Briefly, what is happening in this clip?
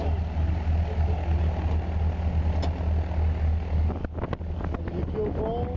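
Single-engine high-wing plane's piston engine and propeller idling on the ground, a steady low drone, with wind buffeting the microphone.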